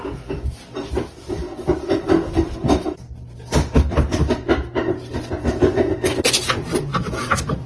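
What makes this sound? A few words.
flooring planks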